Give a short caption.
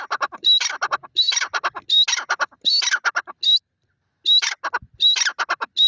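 Grey francolin calling loudly: a rasping note repeated over and over.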